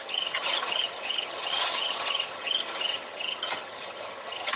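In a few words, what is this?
hoe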